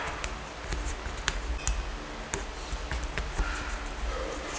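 Fingers pressing and rubbing a strip of white tape onto a small leather piece: scattered light clicks and soft rubbing, over a low steady hum.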